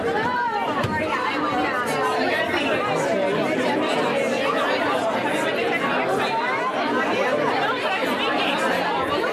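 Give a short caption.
Many people talking at once, a steady hubbub of overlapping conversations as an audience mingles and introduces themselves.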